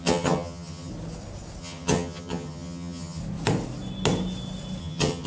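Marker pen writing on a whiteboard: a series of short, sharp strokes and taps, spaced unevenly, as a word is written out.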